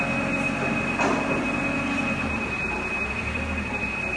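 Forklift running with a steady high-pitched whine, over a rumbling, scraping noise as the helicopter's wooden shipping cradle is shifted on the concrete floor. A single knock comes about a second in.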